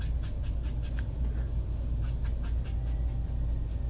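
Fine round watercolour brush dabbing and stroking on watercolour paper: a quick run of light ticks, about five a second, thinning out past the first second, over a low steady hum.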